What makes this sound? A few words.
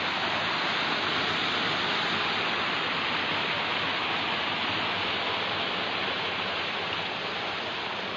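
flowing water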